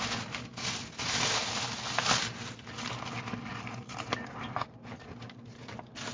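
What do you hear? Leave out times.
Plastic zip-top bag crinkling and rustling as it is handled and shaken with flour and chicken pieces inside, in irregular bursts.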